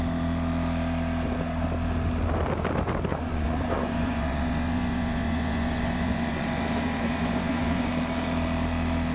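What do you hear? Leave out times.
CFMOTO CForce 600 ATV's single-cylinder, liquid-cooled engine running steadily under way.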